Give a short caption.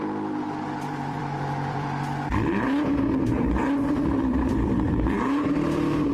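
BMW M8 Competition's 4.4-litre twin-turbo V8 exhaust, just after a cold start, running at a fast idle whose pitch eases slightly down.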